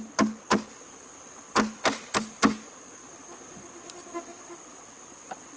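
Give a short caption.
Blows of a hand tool on a bamboo post, in quick runs of four or five knocks, over a steady high insect buzz.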